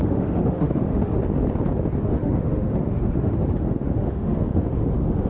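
Wind buffeting the microphone of a camera mounted on the roof of a car moving at highway speed: a loud, steady, low rush of wind noise mixed with road noise.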